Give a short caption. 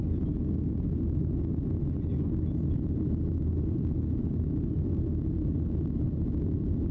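Steady low rumble of a Boeing 737-800's CFM56-7B engines and rushing air during the climb after takeoff, heard from inside the passenger cabin.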